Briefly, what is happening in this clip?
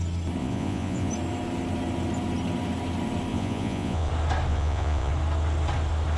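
Tractor engine drones steadily inside the cab.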